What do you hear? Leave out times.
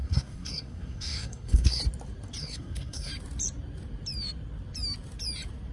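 Caged young white-eyes calling over and over.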